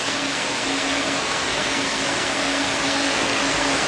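Steady background hiss with a faint, even hum underneath, and no voice: the room noise of a small room picked up by a phone microphone.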